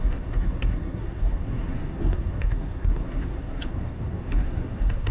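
Computer keyboard being typed on, faint: about a dozen short keystrokes at an uneven pace, over a low steady hum.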